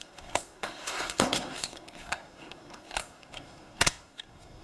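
A series of about eight sharp plastic clicks at uneven spacing, the loudest about four seconds in: the ambidextrous fire selector switch of a JG MK36C airsoft rifle being flipped between positions.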